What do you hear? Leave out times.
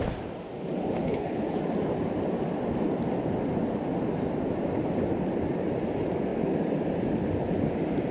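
Shallow rocky creek rushing over stones close by, a steady rush of water.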